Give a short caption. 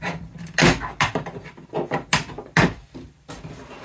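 A VCR's sheet-metal top cover being worked onto its chassis by hand: scraping slides and rubs, with a run of irregular knocks and clicks of metal on metal and of the unit shifting on the table.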